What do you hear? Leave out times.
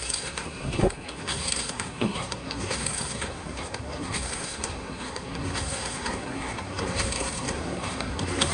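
Double-wall paper cup forming machine running: a steady, dense mechanical clatter of many rapid clicks and knocks.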